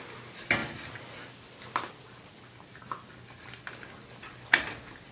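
About five scattered sharp clicks and knocks over a faint hum, the loudest about half a second in and about four and a half seconds in: a toy poodle eating dry food from a plastic bowl in a wire crate, with the crate door's latch handled in the second half.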